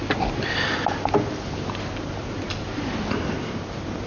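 Three quick, sharp light clicks about a second in, the first the loudest, over quiet arena room tone. They come while the player is handling his chalk and cue.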